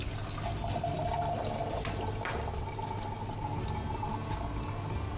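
Water running into a measuring cup to measure out a cup and a half of water for baklava dough. Its faint tone rises over the first couple of seconds as the cup fills, then holds, with two light clicks near the middle.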